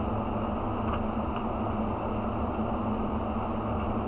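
Steady whir of a fan with a low hum underneath, unchanging throughout, with a couple of faint ticks about a second in.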